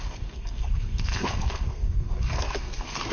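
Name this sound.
fish splashing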